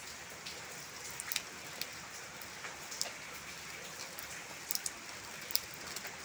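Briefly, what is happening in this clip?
Light rain falling on leaves.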